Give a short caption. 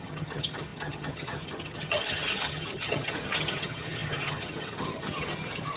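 Whole boiled eggs sizzling as they fry in a little oil in a steel kadhai.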